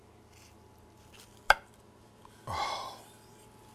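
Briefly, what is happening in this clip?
Chef's knife cutting through a baked pie's flaky top crust.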